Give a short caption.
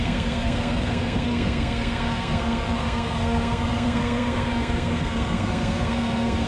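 Motor and propeller of a radio-controlled aircraft running steadily: a continuous buzzing drone with small shifts in pitch, over a rush of wind noise.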